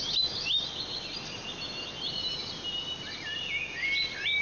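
Several songbirds singing and calling at once: overlapping chirps and warbling phrases, with two louder sharp notes about half a second in.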